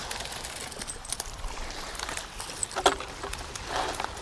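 Wind rumbling on the microphone, with a few short knocks and crunches; the sharpest comes about three seconds in.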